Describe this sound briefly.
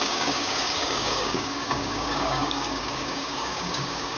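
Creamy korma gravy simmering in a kadai on a gas burner: a steady, soft hiss.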